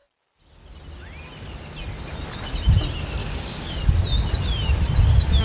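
Outdoor nature ambience fading in from silence: a low rumbling background, with birds calling in short whistles. One rising chirp comes early, and several quick falling whistles follow in a cluster toward the end.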